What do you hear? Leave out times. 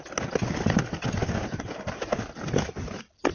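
Handling noise in a car boot: the carpet lining rustling as it is pressed and tucked, with irregular light knocks against the plastic trim panel.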